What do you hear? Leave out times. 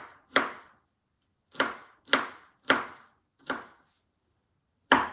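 Chef's knife slicing garlic cloves on a wooden cutting board.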